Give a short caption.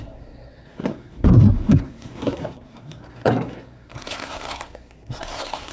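Gloved hands tearing open a cardboard hobby box of 2020 Bowman Draft Super Jumbo baseball cards and pulling out its foil-wrapped packs: steady rustling, tearing and crinkling.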